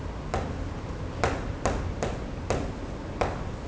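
Chalk tapping and clicking against a chalkboard as a short expression is written, about six faint, sharp clicks at irregular intervals.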